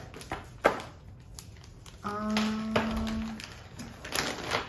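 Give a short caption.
Crinkling of a clear plastic bag being handled and opened to take out a beaded necklace.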